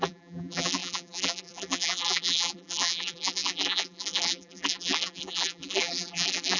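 Rapid, irregular crinkling and rustling from handling trading cards and their wrappers, starting about half a second in.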